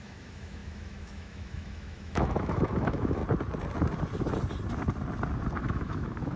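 Wind buffeting the microphone, a loud rough rumble that starts suddenly about two seconds in, over a steady low hum from a moving car.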